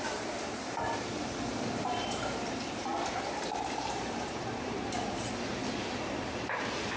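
Steel kitchenware clinking and scraping: cooked dal scraped out of a steel bowl into a steel pot with a knife, a few light clinks spread out, then a louder metal clank near the end. A low steady sizzle of the tempering in the pot runs underneath.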